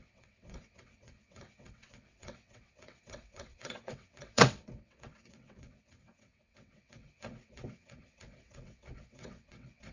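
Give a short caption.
Rapid plastic clicking and ticking from the gear train of an Aiwa HV-M10SH VHS player's tape-transport mechanism being worked by hand, over a faint steady high whine.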